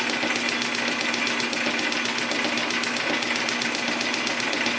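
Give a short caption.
Metal lathe running steadily.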